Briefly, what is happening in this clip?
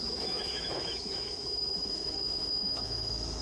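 Electric RC rock crawler grinding over leaves and up a rock.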